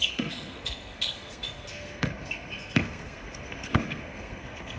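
Basketball dribbled on a hard court: four separate thuds of the ball hitting the ground, the last one the loudest.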